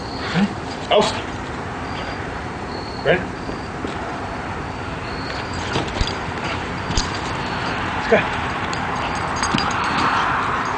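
American bulldog at play: paws scuffling over grass and dry leaves, with a few short grunts and a rougher noise that builds in the second half.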